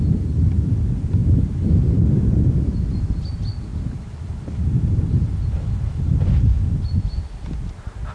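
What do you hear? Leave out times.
Wind buffeting a camcorder microphone.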